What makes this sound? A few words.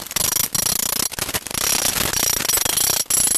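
hammer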